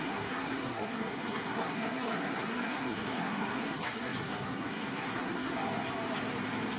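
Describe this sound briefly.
Steady din of fire apparatus engines running at a building fire.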